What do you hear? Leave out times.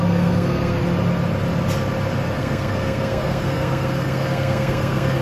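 Engine of a forklift-style loader running steadily close by as it brings a loaded pallet up to the truck's open rear.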